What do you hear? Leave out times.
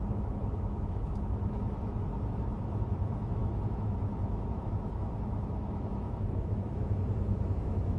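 Steady engine drone and road noise heard inside a truck cab cruising at highway speed.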